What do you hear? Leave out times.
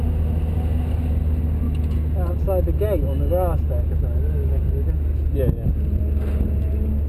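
Honda S2000's four-cylinder engine running steadily at low revs as the open-top car rolls slowly.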